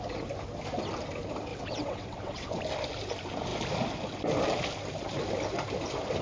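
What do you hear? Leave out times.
African elephants drinking at a waterhole: water sloshing, trickling and splashing irregularly as their trunks draw it up and pour it into their mouths.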